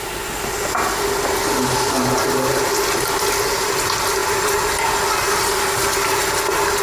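Spices and tomato puree frying faintly in oil in a stainless steel stockpot, being stirred with a spoon, with a few sharp clicks of the spoon against the pot. This is the bhuna stage, where the spice paste is fried together.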